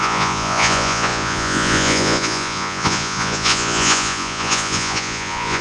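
Ice skate blades scraping and carving on the ice, with several sharp clacks of hockey sticks and puck during a scramble in front of the goal.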